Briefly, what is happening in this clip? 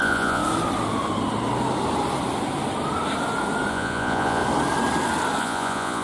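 City street traffic with bus and car engines running.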